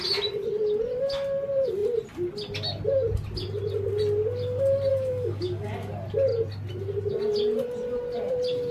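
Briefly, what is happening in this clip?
Barbary doves (burung puter) cooing.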